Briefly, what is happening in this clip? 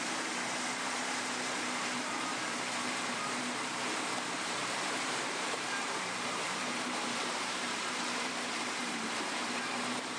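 A boat's engine running steadily, a low drone of even tones, under a constant rushing noise of water.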